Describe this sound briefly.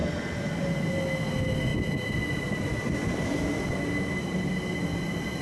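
London Overground Class 378 electric train pulling in and slowing past close by.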